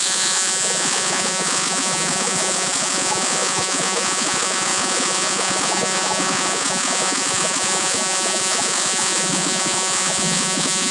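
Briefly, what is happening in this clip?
Lionel O-gauge model trains running on three-rail track: the steady rolling rumble of metal wheels on the rails, mixed with the hum of the locomotive motors.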